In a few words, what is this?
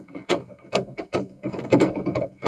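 ratchet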